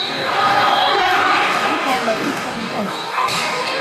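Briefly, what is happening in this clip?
Indoor basketball game: overlapping shouts and chatter from spectators and players.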